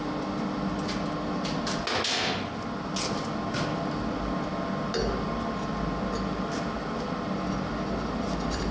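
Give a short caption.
Blacksmith's hand hammer striking hot steel on an anvil: sharp, ringing metal blows in irregular bursts.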